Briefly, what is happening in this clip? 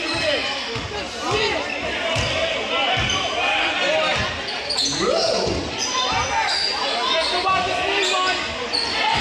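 A basketball being dribbled on a hardwood gym floor, with repeated bounces, over the steady chatter of spectators.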